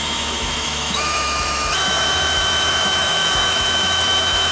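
Cordless drill spinning a wooden dowel used as a bit into a brick with garnet abrasive: a steady motor whine over a gritty grinding, stepping up in pitch twice, about one and two seconds in, then holding steady.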